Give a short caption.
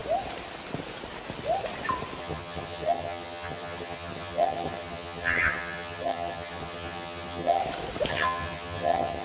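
Steady rush of river water.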